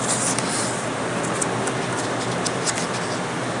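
Paper pages of a Blu-ray digibook booklet rustling and brushing as they are handled and turned: a flurry of rustling in the first second, then light scattered ticks and scrapes, with another burst of rustling at the very end as a page turns. A steady background hum runs underneath.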